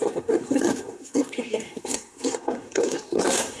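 Plastic drip tray (defrost water reservoir) of a frost-free refrigerator being worked loose and pulled out from under the fridge: a string of light plastic clicks, knocks and scrapes, with a louder scrape about three and a half seconds in.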